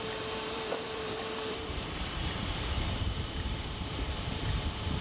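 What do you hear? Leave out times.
Hilti cordless vacuum running steadily, its hose sucking concrete drill dust out of a drilled anchor hole.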